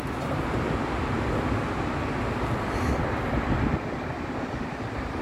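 Steady low rumble and hiss of road traffic passing over a bridge.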